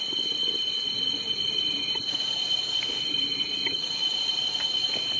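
Forest insects droning steadily, a shrill high hum held at two pitches, with a few faint short chirps or clicks over it.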